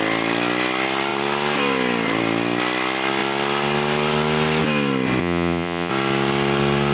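Motorcycle engine accelerating under way. Its pitch climbs steadily and drops back sharply at each gear change, a few times.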